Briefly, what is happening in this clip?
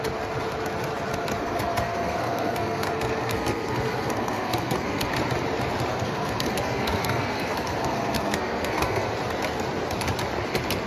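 O-gauge model freight cars rolling past on three-rail track: a steady rumble of wheels with many sharp clicks as they pass over the rail joints.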